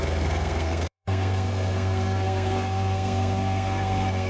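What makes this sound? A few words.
boat engine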